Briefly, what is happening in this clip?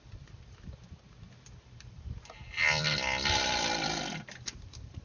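Hand work at a pickup's rear differential: scattered small clicks and metal knocks.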